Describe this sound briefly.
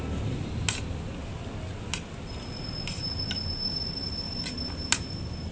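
Metal fork and spoon clicking against a ceramic plate several times while eating, over a steady low background hum.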